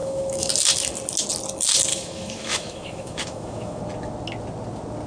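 Crisp crunching bites into a napa cabbage leaf wrap of stir-fried pork: a few sharp crunches in two quick clusters within the first two seconds, then faint background.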